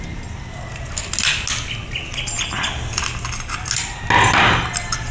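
Screwdriver clicking and scraping on an alarm padlock's housing while its screws are undone to open the battery compartment: scattered sharp clicks, with a louder scrape near the end.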